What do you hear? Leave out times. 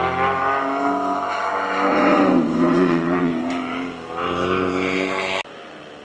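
Display aircraft's engine droning overhead, its pitch dipping and rising as it manoeuvres.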